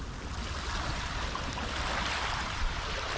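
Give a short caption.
Mediterranean sea waves washing onto the shore.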